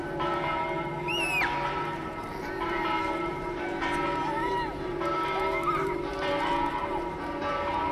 Venise, Italie - bells of san marco place
Piazza San Marco, Venice, Italy, 10 August 2011